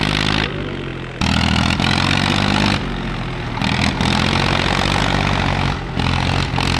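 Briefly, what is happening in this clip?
Diesel tractor engines running hard and revving as they pull through soft mud, the engine note rising and falling. The sound changes abruptly several times where the recording is cut.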